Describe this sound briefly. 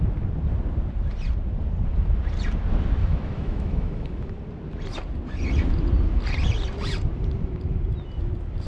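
Wind buffeting the microphone in several loud gusts over a steady wash of moving water.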